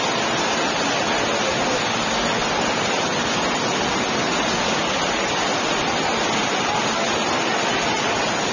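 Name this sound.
rain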